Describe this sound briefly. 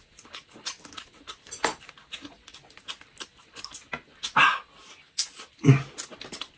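Close-up chewing and lip-smacking of people eating grilled shrimp and meat skewers: irregular wet mouth noises and small clicks throughout.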